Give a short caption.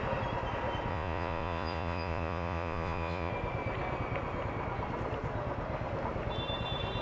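Motorcycle engine idling steadily while stopped at a red light in heavy traffic, with the hum of surrounding vehicles.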